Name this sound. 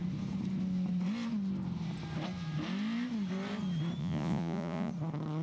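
rally car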